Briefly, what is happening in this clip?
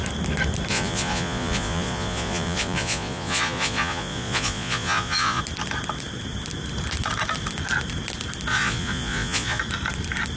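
Scattered light clicks, taps and rustles of small things being handled, over a faint steady high hiss.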